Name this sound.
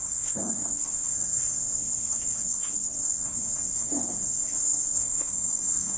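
insects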